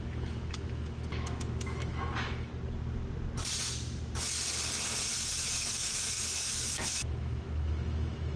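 Small metallic clicks of a bolt and lock washer being fitted and a wrench working on a go-kart's exhaust mount, then a loud, even hiss-like rasp for about three seconds that stops abruptly.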